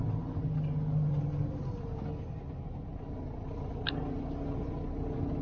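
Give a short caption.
Volkswagen Vento car moving slowly along a rough, narrow dirt track, a steady low rumble of engine and tyres.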